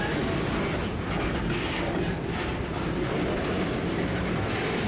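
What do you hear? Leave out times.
Freight cars, tank cars and covered hoppers, rolling slowly over a level crossing. Their steel wheels rumble steadily and clack over the rail joints.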